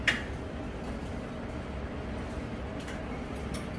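Steady low background rumble of a busy breakfast buffet hall, with one sharp clink shortly after the start.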